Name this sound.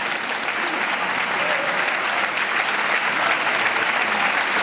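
audience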